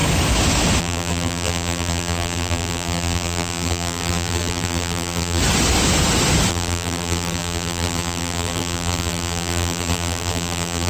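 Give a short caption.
Flooded river rushing in muddy rapids over rocks: a loud, steady rush of floodwater.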